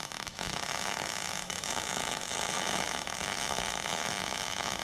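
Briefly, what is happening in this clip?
MIG welding arc crackling steadily as a nut is welded onto the stub of a broken exhaust manifold bolt, so the bolt can be turned out.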